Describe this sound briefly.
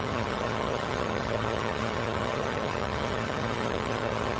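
Cessna 152's four-cylinder Lycoming O-235 engine and propeller running steadily in flight, heard from inside the cockpit as a loud, constant drone with a low steady hum.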